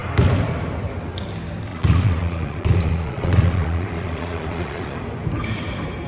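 A basketball bouncing on a sports hall's wooden court floor, about five thuds at uneven intervals, with a few short high squeaks between them.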